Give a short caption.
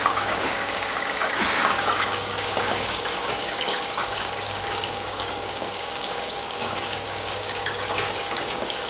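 Batter-coated soya chunks deep-frying in hot oil: a steady sizzle with scattered small crackles and pops.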